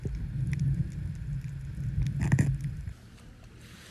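Muffled underwater rumble and crackle of water moving against a camera held under the sea while snorkeling, with a brief louder burst about two and a half seconds in; it cuts off about three seconds in.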